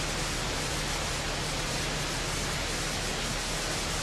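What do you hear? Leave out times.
Steady, even hiss of noise.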